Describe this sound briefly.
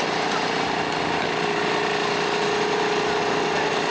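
Small petrol engine of a firefighters' hydraulic rescue-tool power unit running steadily while a spreader/cutter works on a car door.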